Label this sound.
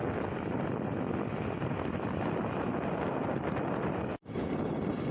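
wind noise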